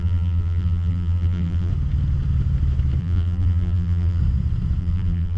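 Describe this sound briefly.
2013 Harley-Davidson V-Rod Muscle's liquid-cooled V-twin running steadily under way, heard from the rider's seat.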